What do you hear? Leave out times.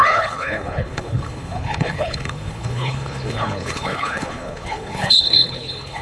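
Scattered shouts from young footballers and onlookers.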